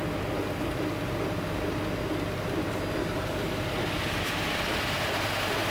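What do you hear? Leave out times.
Washing machine running.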